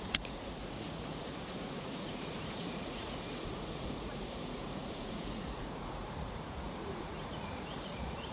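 Steady outdoor background noise by a pond, with one sharp click under half a second in as a baitcasting reel is worked.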